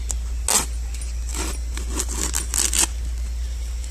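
Tape and paper being ripped off a cardboard parcel: a string of short tearing rips, the loudest about three-quarters of a second in and several more between about one and a half and three seconds in.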